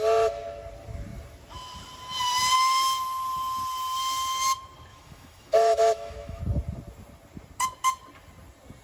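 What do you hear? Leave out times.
Steam whistles.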